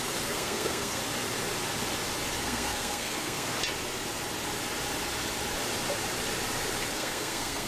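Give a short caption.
Tteokbokki cooking on a flat iron griddle, sizzling with a steady hiss, broken by a few sharp clicks.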